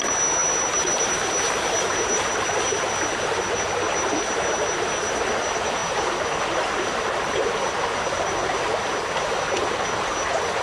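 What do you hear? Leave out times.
Small forest stream running steadily, with a thin high whine coming and going and a couple of brief clicks.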